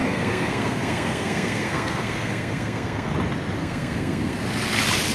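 Rough Atlantic surf washing and breaking below a seawall: a steady rush of waves, with wind buffeting the microphone. There is a brief louder hiss about four and a half seconds in.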